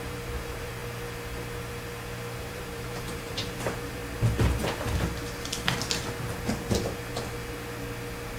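Steady low hum of a quiet room, with a cluster of soft thumps and scratchy clicks in the middle from kittens scrambling about and jumping onto a cloth-covered bed.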